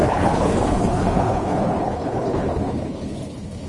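WashWorld RAZOR touch-free car wash spraying water onto the car, heard from inside the cabin as a loud, steady rush of spray on the body and glass. It drops in level about three seconds in.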